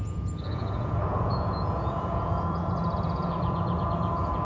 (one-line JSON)
{"title": "near Allrath, Germany - Windgenerator, microphone touching the tower", "date": "2012-04-04 13:13:00", "description": "External and internal sounds of the windgenerator", "latitude": "51.06", "longitude": "6.61", "altitude": "155", "timezone": "Europe/Berlin"}